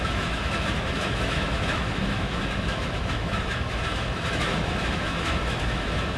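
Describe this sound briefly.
Steady heavy rain falling on a tin roof, a dense even patter with a constant low rumble underneath.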